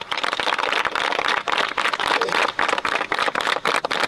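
A crowd of children clapping their hands in dense, rapid applause.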